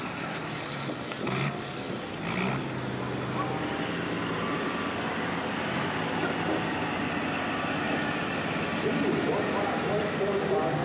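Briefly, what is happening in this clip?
Case 1030 tractor's six-cylinder diesel engine running hard under load pulling a sled, holding a steady note.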